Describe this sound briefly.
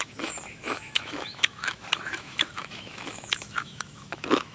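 Close-up crunching of dry, uncooked instant noodles being chewed.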